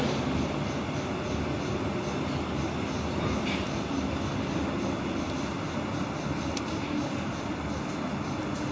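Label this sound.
train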